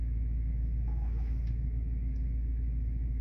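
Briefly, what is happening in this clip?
Car engine running at low speed, a steady low rumble heard from inside the cabin.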